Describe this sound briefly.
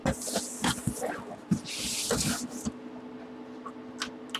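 Cardboard packaging being handled.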